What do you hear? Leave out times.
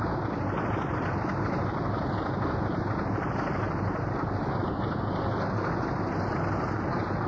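British Rail Class 24 diesel locomotive's Sulzer six-cylinder engine running steadily.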